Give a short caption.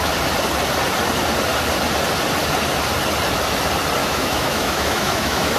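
Steady rushing of water running over rocky rapids and small falls, an even hiss with no break.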